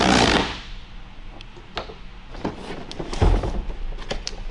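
Packing tape on a cardboard box being slit and torn open with a short ripping sound, followed by scattered light taps and clicks and one dull thump as the box is handled.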